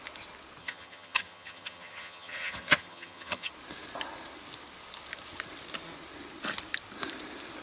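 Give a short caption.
Irregular clicks, crackles and rustling of handling noise as a trail camera is fitted and strapped to a tree trunk, with brush and bark brushed against.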